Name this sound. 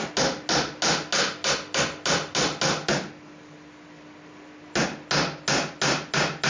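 hammer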